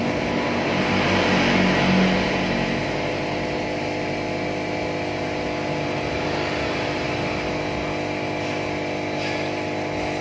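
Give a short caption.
Steady electric hum of an aquarium air pump running the bubbling gravel filter, made of several fixed tones.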